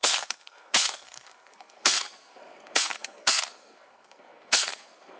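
Shotguns from two hunters firing six shots in all, unevenly spaced over about four and a half seconds, each with a short ringing tail.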